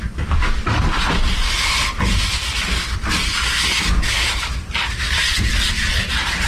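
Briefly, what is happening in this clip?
A paper towel wet with denatured alcohol rubbing the inside of a sanded pecan-and-resin bowl, wiping away the sanding dust.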